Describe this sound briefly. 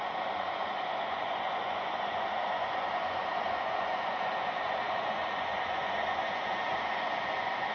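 HO-scale model freight train of Santa Fe zebra-stripe diesel locomotives and boxcars rolling past, making a steady whirring hiss from the locomotive motors and the wheels on the track.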